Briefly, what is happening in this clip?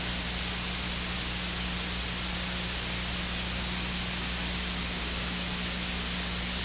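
Steady hiss and static with a low electrical hum from a blank audio track, carrying no sound of the performance.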